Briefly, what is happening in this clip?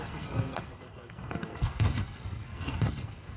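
Aerial fireworks shells bursting overhead: about ten sharp bangs at uneven intervals.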